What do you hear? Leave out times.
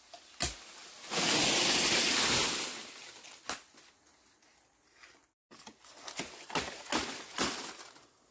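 Dry leaves, bamboo and undergrowth rustling and crackling as someone pushes through and works in the brush.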